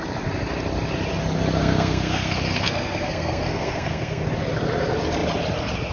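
An engine running steadily, swelling a little louder about one and a half seconds in and then holding.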